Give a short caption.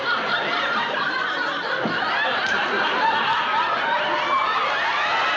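A large studio audience laughing, many voices at once.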